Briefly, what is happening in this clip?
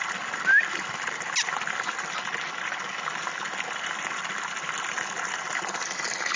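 Water from a garden hose splashing steadily into a plastic paddling pool.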